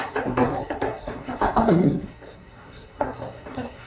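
Wooden knocks and clatter for about two seconds as a wooden table is wrenched and pulled apart, then quieter. Crickets chirp steadily underneath.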